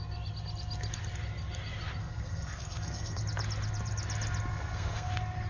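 A songbird singing in the background: a thin, high, repeated note, then a rapid high trill of about ten notes a second lasting about two seconds. A steady low hum sits underneath throughout.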